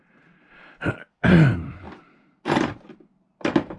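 A man's short wordless vocal sounds, a sigh with falling pitch and throat noises, in a few separate bursts. A few sharp clicks come in between, from small metal drill bits being moved about in a plastic tool case.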